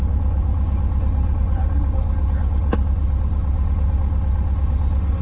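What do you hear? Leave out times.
A 1977 Cessna 150's four-cylinder Continental O-200 engine and propeller running at low power while taxiing, heard inside the cabin.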